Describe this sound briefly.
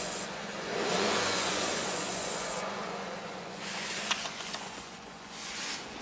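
Turbocharged four-cylinder engine of a 2015 VW Golf running, in limp mode with its high-pressure fuel pump's control valve unplugged. Its sound swells and eases several times.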